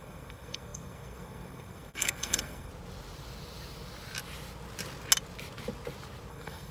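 2010 Nissan Versa seat belt retractor worked by hand, its webbing pulled out and let back in, with its mechanism clicking and rattling: a cluster about two seconds in, then single sharp clicks over the next few seconds. The rebuilt retractor's re-wound spring now draws the belt back in.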